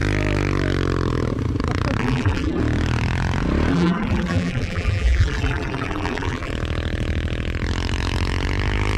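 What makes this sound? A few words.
ATV engine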